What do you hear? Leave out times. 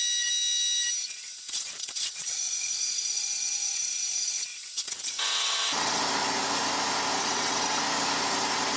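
Tormach 1100MX CNC mill running a machining cycle on a titanium workpiece: a steady high spindle whine with tools cutting the metal.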